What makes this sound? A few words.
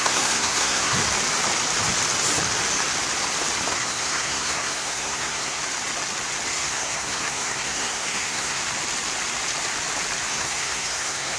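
rain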